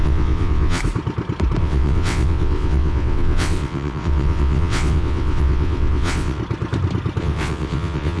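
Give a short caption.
Small engine of an outrigger bangka running steadily with a fast, even chug.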